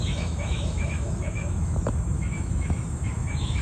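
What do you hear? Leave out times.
An evening chorus of insects: a continuous high-pitched, rapidly pulsing trill over a steady high hiss, with short bird chirps and calls now and then.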